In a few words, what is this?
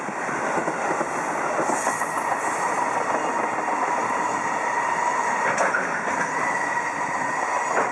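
freight train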